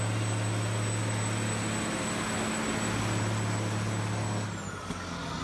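Ginaf HD 5395 TS multi-axle dump truck's diesel engine running as the truck drives, a steady low drone with a faint high whine that drops away about four and a half seconds in.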